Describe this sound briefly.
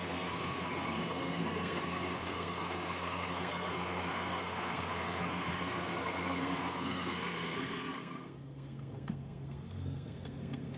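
Belt-driven buffing spindle running with a steady motor hum.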